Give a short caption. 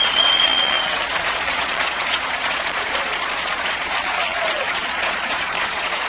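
Large concert audience applauding steadily, with a few short voices calling out above the clapping.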